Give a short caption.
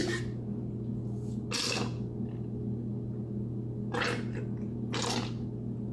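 A utensil scraping in a stainless steel saucepan as oil is spread: several short scrapes.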